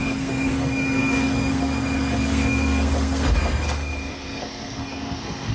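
Loose-fill insulation blowing machine running with a steady hum, a single thump about three and a half seconds in, after which the sound drops a little.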